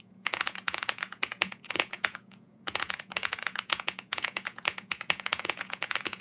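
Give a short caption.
Fast typing on a Mammoth 75 mechanical keyboard fitted with Aurora series Fog White switches.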